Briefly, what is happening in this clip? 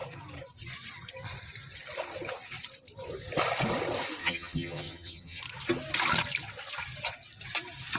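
Hands splashing and scooping in a shallow hole of muddy water while grabbing fish, with drips and many small splashes.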